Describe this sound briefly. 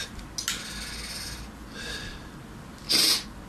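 Mostly quiet.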